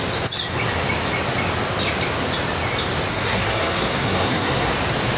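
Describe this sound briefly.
Outdoor fountain water splashing steadily: rows of wall spouts arcing into a channel and water tumbling down a stepped cascade make an even rushing hiss. Faint, short high chirps sound here and there over it.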